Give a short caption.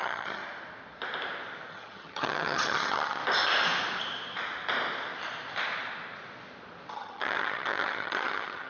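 Table tennis rallies: the ball clicks off the rackets and the table in quick back-and-forth exchanges, each hit ringing briefly. Several points are played, with short pauses between them.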